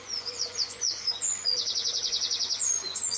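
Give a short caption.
Birds singing.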